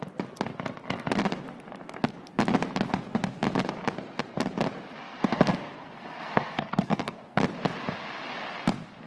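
Aerial fireworks bursting: a rapid run of sharp bangs and crackling, with a stretch of dense, hissing crackle from about five and a half to eight and a half seconds in.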